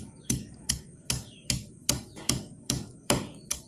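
Pestle pounding ginger and garlic cloves in a stone mortar: a steady run of knocks, about two and a half strikes a second, crushing them to a coarse paste.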